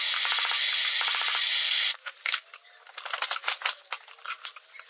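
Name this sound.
belt grinder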